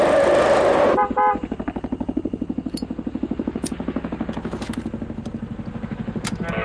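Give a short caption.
Film soundtrack.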